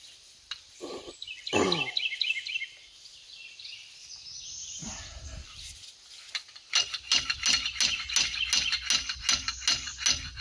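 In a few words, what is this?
hand tool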